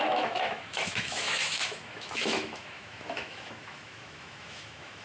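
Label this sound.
plastic panel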